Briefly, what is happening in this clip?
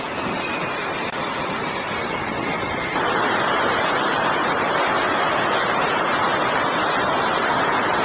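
F/A-18 fighter jet engines running on a carrier flight deck: a steady roar with a faint high whine that slowly rises and falls. The sound changes abruptly a few times.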